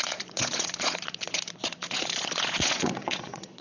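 Foil wrapper of a hockey card pack crinkling and crackling as hands work it open, with many sharp crackles and one louder knock about two and a half seconds in.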